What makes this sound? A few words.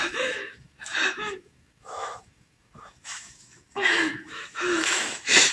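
breathing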